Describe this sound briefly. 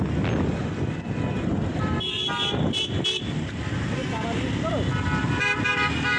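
City traffic heard from a moving motorbike: a steady rumble of wind and road noise.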